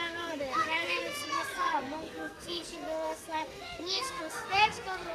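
Speech only: a young child talking, high-pitched and continuous.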